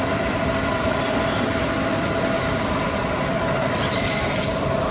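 Petrol pumping from a fuel-station dispenser nozzle into a motorcycle's tank: a steady hum from the dispenser with the rush of flowing fuel, unchanged throughout.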